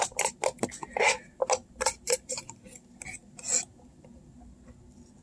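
Quick clicks and scrapes of a plastic fork against a paper ramen cup as the last noodles are scooped into the mouth, several a second, stopping about four seconds in.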